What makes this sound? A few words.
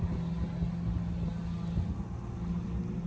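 engine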